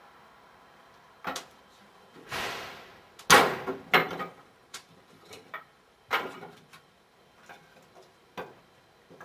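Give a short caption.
Irregular metal knocks, clanks and scrapes from work on a steam locomotive being fired up.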